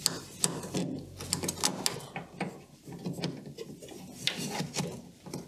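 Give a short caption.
Combination pliers squeezing spring hose clamps and sliding them along the rubber hoses on a Siemens washing machine's drain-pump housing: many scattered clicks and knocks of metal on plastic, mixed with rubbing.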